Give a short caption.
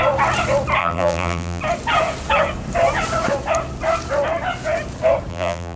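Beagles baying on a rabbit chase.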